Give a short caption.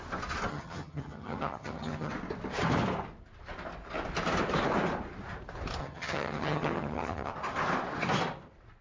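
Continuous rustling and scraping with irregular knocks and clatters, the sound of debris such as boards and sheet tin being handled and turned over.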